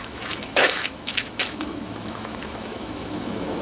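Feet scuffing and stepping on gritty asphalt during karate kata footwork: a quick run of short scrapes in the first two seconds, the loudest a little under a second in, then only steady background hiss.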